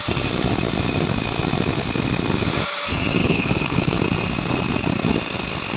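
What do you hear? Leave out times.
Angle grinder with an abrasive disc cutting grooves into a metal rod.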